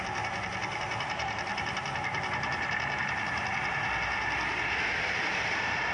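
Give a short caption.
The Mirage volcano's eruption show.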